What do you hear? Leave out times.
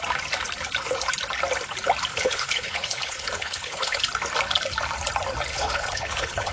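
Small shallow forest stream trickling steadily over sand and leaf litter, a faint, even babble of running water.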